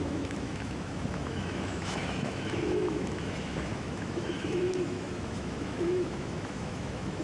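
Pigeons cooing: a few short, low coos spaced over several seconds, over a steady faint outdoor hum.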